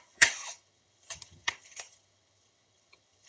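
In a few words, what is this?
blowing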